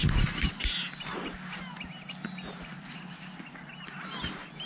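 A flock of birds calling, many short overlapping calls. A few sharp knocks in the first second.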